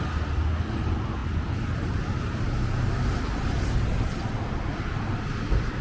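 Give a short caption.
City street traffic.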